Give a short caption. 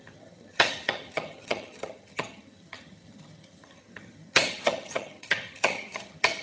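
Kitchen knife thinly slicing shallots and garlic on a small wooden cutting board: the blade knocks on the board in runs of sharp strokes, with short pauses between the runs.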